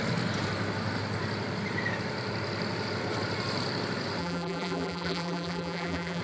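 Passenger train coaches rolling past at speed: a steady rumble of steel wheels on the rails, with a few light clicks near the end.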